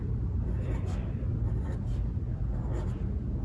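Sharpie felt-tip marker dabbing dots onto a sheet of paper on a wooden desk: a series of faint, short taps, about six of them.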